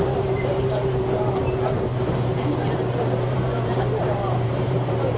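Running noise heard inside a Tobu 8000 series motor car (MoHa 8850) travelling at steady speed: a constant low drone with rumble under it, unchanging throughout.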